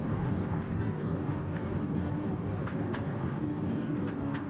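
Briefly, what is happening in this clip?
Small ride-on park train rolling along its narrow-gauge track.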